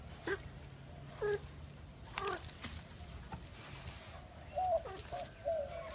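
Cat meowing: three short calls falling in pitch, about a second apart, then a quicker run of brief calls a couple of seconds later.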